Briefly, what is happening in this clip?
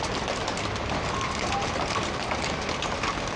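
Hailstorm: a steady hiss of falling rain and hail, broken by many sharp ticks of hailstones striking the street and nearby surfaces.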